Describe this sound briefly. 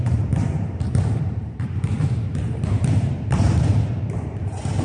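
Basketball bouncing and being dribbled on a hardwood gym floor.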